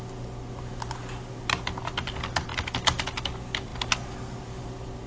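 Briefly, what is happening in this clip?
Typing on a computer keyboard.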